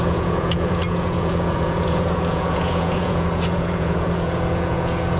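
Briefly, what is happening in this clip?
Sewer jetter truck's engine and high-pressure water pump running steadily, with the jet spraying water down in the manhole while the hose is pulled back up. A few sharp clicks or knocks sound over the drone.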